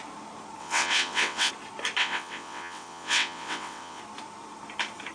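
Irregular sharp clicks and taps of mounting screws and handguard parts being handled and turned into place on a motorcycle handlebar.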